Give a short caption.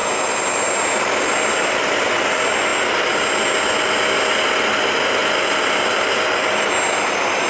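Bissell ProHeat 2X Revolution Pet Pro carpet cleaner running as it is pushed over carpet: a steady, loud suction-motor whine with a rushing hiss.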